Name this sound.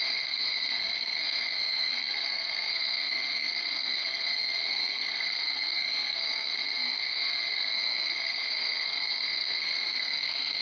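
insects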